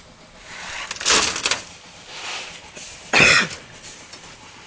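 A person coughing: two short coughs about two seconds apart, the second louder.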